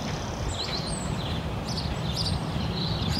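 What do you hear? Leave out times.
Outdoor ambience: a steady low background noise with small birds chirping.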